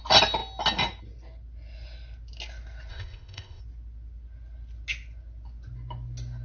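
Egg being opened and separated over a stainless-steel bowl: eggshell and a small yolk separator clink against the metal, three sharp clicks close together early, then a few lighter taps. A low steady hum comes in near the end.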